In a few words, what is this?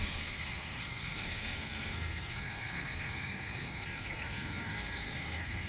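hiss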